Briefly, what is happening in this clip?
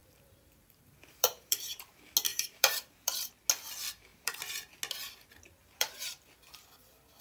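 Metal fork clinking and scraping against a ceramic plate of noodles, in short clusters of sharp clicks with quiet stretches between.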